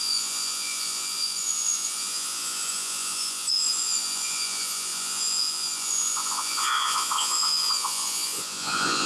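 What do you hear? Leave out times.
High-speed dental handpiece with a diamond bur whining at high pitch while cutting a chamfer margin on a front tooth, its pitch wavering as the bur bears on the tooth.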